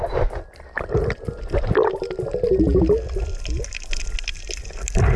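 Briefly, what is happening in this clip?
Water sloshing and gurgling around a camera at and below the surface.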